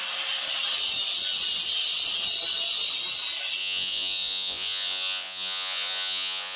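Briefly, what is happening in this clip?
Handheld angle grinder grinding down fresh weld beads on the steel wedge of a log splitter: a steady, loud grinding with the motor's whine wavering in pitch. There are a few brief lulls where the disc eases off the metal.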